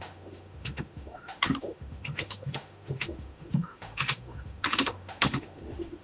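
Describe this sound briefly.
Typing on a computer keyboard: irregular keystrokes and clicks.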